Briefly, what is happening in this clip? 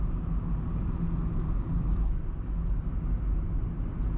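Road noise inside a moving car's cabin: a steady low rumble of tyres and engine on a wet road.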